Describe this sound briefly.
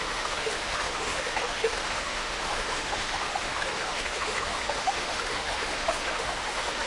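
Stream water running in a steady babble.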